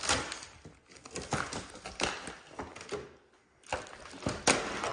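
Paper drilling template and blue painter's tape being peeled off a car's deck lid and handled: irregular crinkling and rustling with several sharp crackles.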